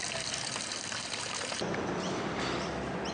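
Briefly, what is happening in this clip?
Water pouring into a container, refilling a pigeons' empty water dish.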